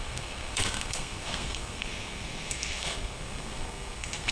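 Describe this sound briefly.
Computer keyboard keys clicking in small scattered groups of taps over a faint steady hiss.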